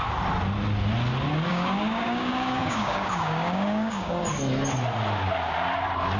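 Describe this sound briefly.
Drift car engine revving up and down over and over.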